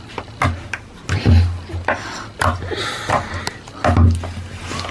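White snow slime pressed and kneaded by fingertips on a table for ASMR, giving irregular crackling pops and clicks, a few a second, some with a soft thud.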